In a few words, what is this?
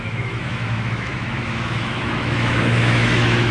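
car engine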